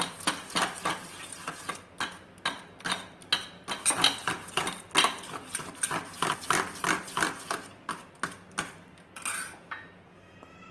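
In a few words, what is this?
spoon in bowl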